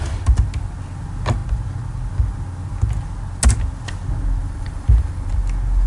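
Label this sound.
computer keyboard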